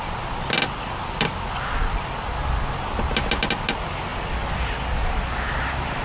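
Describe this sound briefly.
Sparse light clicks and ticks from fishing tackle being handled as a hook is rebaited, some single and some in quick little clusters, over a steady low rumble of wind on the microphone.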